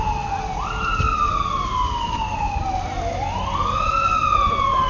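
Fire truck siren wailing, each cycle rising quickly and then falling slowly, about once every two and a half seconds, over a low rumble.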